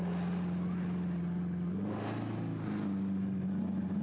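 A car engine running at a steady, even pitch. About two seconds in the note drops and breaks up with a brief rush of noise, then settles back to the same steady note.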